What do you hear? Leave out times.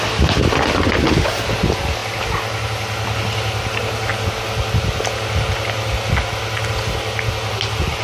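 A steady low machine hum, like a fan running.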